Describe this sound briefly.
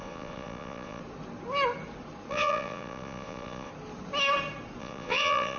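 Rose-ringed parakeet making short calls, each rising and falling in pitch.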